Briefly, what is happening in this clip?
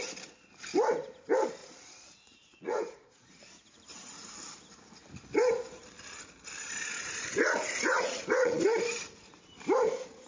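Siberian husky barking in short bursts of two to four barks, again and again, while it chases a radio-controlled truck. Under the barks runs the steady high whine of the HPI Savage Flux HP's brushless electric motor.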